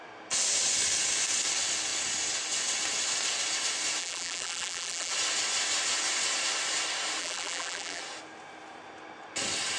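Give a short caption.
Water sizzling on a hot electric hotplate.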